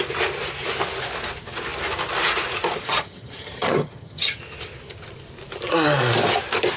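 Cardboard packaging being handled on a tile floor: a cardboard sheet and molded pulp inserts rustling, scraping and knocking as they are pulled off a laptop. There are a few sharp knocks, the loudest about three and a half seconds in, and a louder run of scraping near the end.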